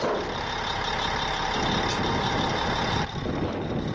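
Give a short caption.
Caterpillar D8 crawler dozer's diesel engine running steadily as the dozer creeps forward on a lowboy trailer deck, with scattered clanks from its steel tracks.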